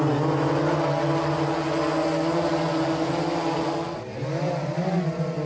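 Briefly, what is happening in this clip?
Quadcopter drone's motors and propellers whirring steadily with a slightly wavering pitch.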